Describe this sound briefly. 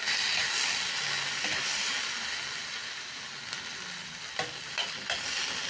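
Onions, garlic and tomatoes sizzling in oil in a stainless steel pan, with the scrape and tap of a spatula stirring them now and then.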